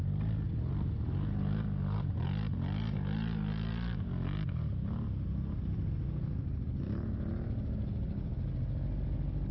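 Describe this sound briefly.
ATV engines running, with the pitch rising and falling as the throttle is worked. There are stretches of hard revving while an ATV churns through deep mud.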